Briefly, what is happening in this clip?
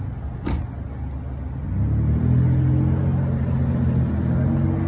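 A motor vehicle engine running close by.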